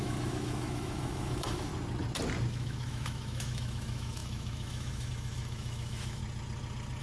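Classic Mini's engine idling with a steady low hum. Two sharp clicks cut through it, the louder about two seconds in.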